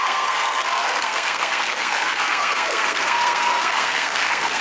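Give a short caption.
Theatre audience applauding loudly and steadily.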